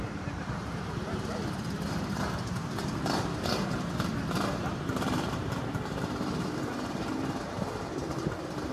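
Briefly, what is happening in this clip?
Outdoor background ambience: indistinct voices of people around, over a steady low rumble.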